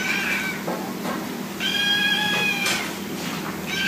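A nine-week-old kitten mewing twice: a short high mew just after the start, then a longer, steady one about two seconds in.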